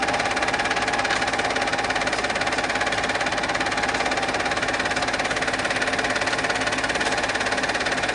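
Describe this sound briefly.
Cine film projector running: a steady mechanical whirr and clatter.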